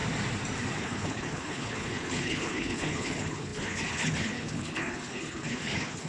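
Forklift engines running steadily while carrying a heavy slung load, a continuous mechanical rumble.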